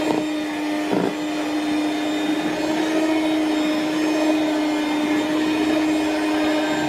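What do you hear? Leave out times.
Philips electric hand mixer running steadily with its beaters in thick brownie batter, with scattered short knocks.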